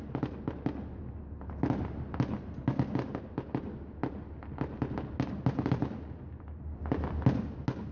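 Aerial firework shells bursting in a finale barrage: sharp bangs several half a second in irregular succession, with a brief lull about six and a half seconds in before they pick up again.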